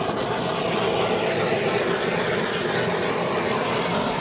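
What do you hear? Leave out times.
Handheld butane torch burning with a steady hiss as it is passed back and forth over wet acrylic pour paint.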